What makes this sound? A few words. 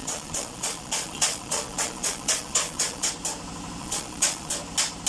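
machine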